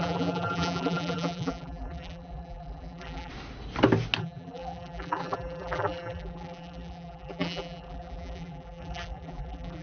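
Metal lathe running with its four-jaw chuck spinning, a steady hum with several held tones, switched off about one and a half seconds in. After that, a few sharp metal clanks and knocks as the sprocket assembly is handled in the stopped chuck.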